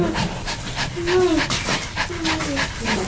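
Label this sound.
dog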